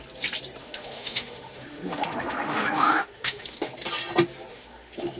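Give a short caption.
Water splashing in irregular bursts as a person washes at a tap, scooping water up to the face.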